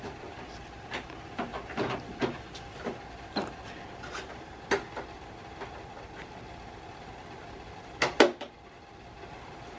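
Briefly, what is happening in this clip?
Scattered plastic clicks and knocks from handling and fitting a car's trunk-lid tail light and its hardware, over a steady background hum.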